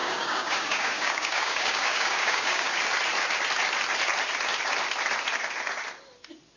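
Audience applauding: a steady round of clapping that dies away about five and a half seconds in.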